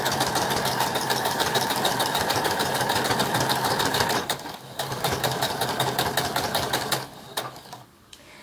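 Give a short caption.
Brother sewing machine with a walking foot stitching through a towel hem.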